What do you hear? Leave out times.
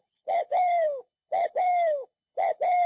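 Spotted dove cooing loudly.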